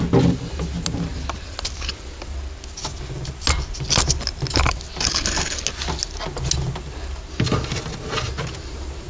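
Hands working at a car's interior trim and wiring: scattered light clicks, knocks and rustles of plastic and metal, the sharpest click about three and a half seconds in and another about six and a half seconds in.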